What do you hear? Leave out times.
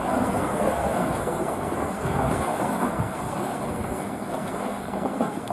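Lake water splashing and sloshing as Sri Lankan elephants wade through it.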